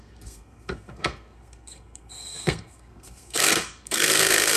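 Cordless drill-driver removing a screw: a short spin, then a steady run for about a second near the end. A few light clicks of tool handling come before.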